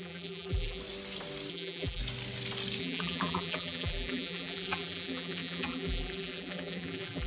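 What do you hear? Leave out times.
Duck breasts frying skin-side down in a hot skillet, the skin sizzling with crackles as its fat renders.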